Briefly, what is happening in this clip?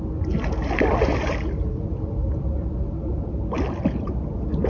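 Water splashing in three bursts, the last the loudest: a hooked fish thrashing at the surface as it is played in on a bent rod.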